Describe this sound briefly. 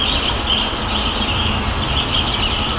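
A steady chorus of high, rapid chirping that goes on without a break, over a low steady background hum.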